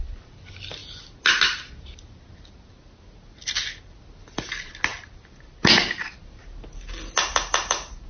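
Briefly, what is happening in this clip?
Small plastic containers and lids being handled and opened by hand: a scattered series of sharp plastic clicks, knocks and short rustles.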